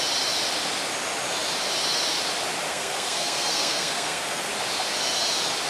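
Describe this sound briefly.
Steady hiss of tropical forest ambience.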